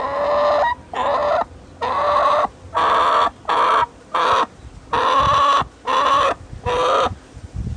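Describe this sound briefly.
Barred Rock hen calling loudly and insistently: a few rising squawks.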